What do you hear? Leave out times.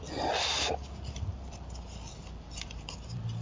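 Thin wooden sticks of a hand-built stick-lattice trap being pressed and straightened under tension: scattered clicks, creaks and wood-on-wood scraping, with a few louder short crunches.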